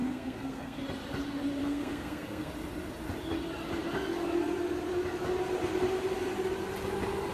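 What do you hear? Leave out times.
Yamatoji Rapid electric train pulling out of the platform, its motor whine rising slowly in pitch as it gathers speed, with wheels clattering over rail joints.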